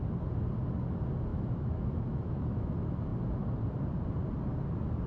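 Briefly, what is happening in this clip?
Steady cabin noise inside an Embraer ERJ-145 regional jet: a low, even roar of the rear-mounted Rolls-Royce AE 3007 turbofans and airflow, with a faint steady whine.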